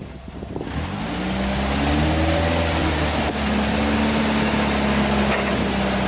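1973 VW Type 2 camper van's air-cooled flat-four engine running as the van creeps forward. It revs up between about a half and two and a half seconds in, holds a steady note, then stops abruptly near the end.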